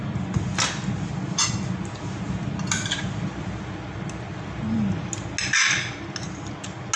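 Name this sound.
spoon on plate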